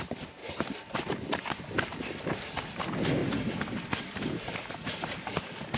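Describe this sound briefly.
Trail runners' footfalls on grass and loose stones at a running pace, a quick irregular patter of steps.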